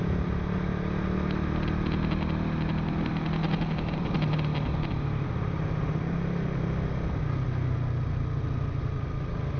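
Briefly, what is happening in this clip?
Motorcycle engine running steadily while riding, with wind and road rush.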